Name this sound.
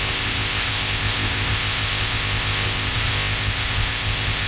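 airplane engine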